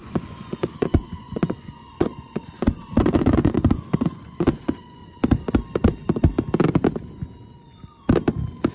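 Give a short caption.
Fireworks barrage: dense, overlapping bangs and crackling from many aerial shells and cakes firing at once.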